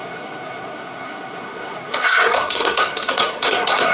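After a quiet start, a toy cat coin bank's mechanism clicks rapidly as its lid begins to lift, with a high meow sounding over the clicks.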